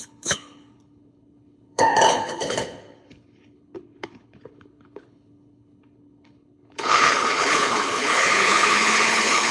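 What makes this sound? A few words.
food processor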